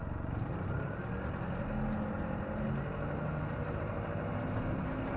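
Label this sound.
bus engine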